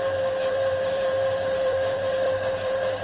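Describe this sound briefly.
Electric table power feed on an RF-31 mill/drill driving the table with a steady motor whine.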